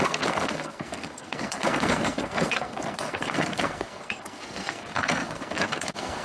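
Folding utility wagon loaded with a bucket of firewood, rattling and clattering as it is pulled over rocky gravel. Near the end this gives way to a steady rush of flowing water.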